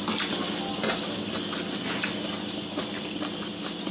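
Steady chirring of crickets in the night background, with a few faint clicks of a spoon on a plate.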